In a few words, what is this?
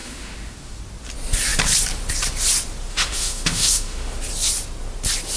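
swishes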